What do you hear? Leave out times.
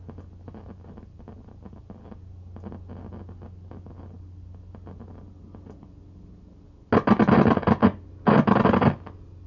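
Scratchy crackles and clicks as the front knobs of a 1966 Sylvania tube colour television are turned with the set powered on, over a steady low hum.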